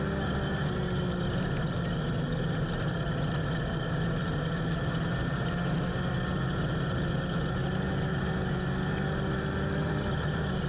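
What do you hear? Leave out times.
Small dirt-oval race car's engine heard from inside the cockpit, running hard at racing speed.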